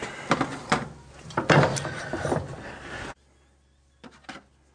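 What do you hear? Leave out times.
Steel test strips and pliers clanking, creaking and scraping in a bench vise as a spot weld is twisted and peeled apart in a destructive peel test.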